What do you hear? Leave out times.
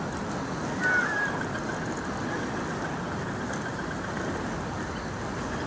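Bird calls over a steady rush of wind and sea.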